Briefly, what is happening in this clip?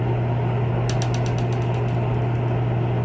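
Small gear motor of a cup turner humming steadily as it slowly spins an epoxy-coated tumbler.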